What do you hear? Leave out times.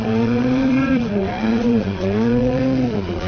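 Ski-Doo snowmobile engine revving up and down over and over under load in deep powder.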